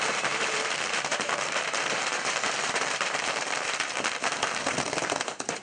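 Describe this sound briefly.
A string of firecrackers going off in a rapid, continuous run of loud bangs.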